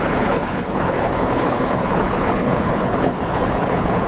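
Steady road and wind noise of a moving car, heard from inside the cabin.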